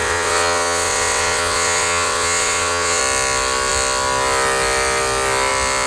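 Electric pet grooming clippers running with a steady buzz as they shave a Shih Tzu's coat around the head.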